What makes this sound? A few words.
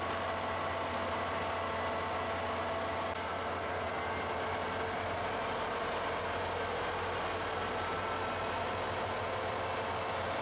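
diesel locomotive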